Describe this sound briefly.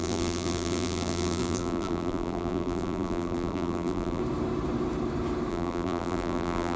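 Cabin noise of a MAN Lion's City 12C city bus on the move: a steady engine and drivetrain hum with road noise.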